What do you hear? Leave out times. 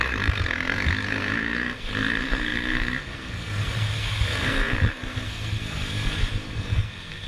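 Motocross bike engine at racing throttle, heard from a helmet-mounted camera.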